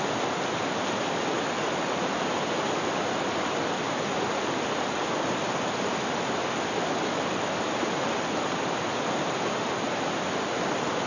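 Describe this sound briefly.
Steady, even rushing noise of fast-flowing water.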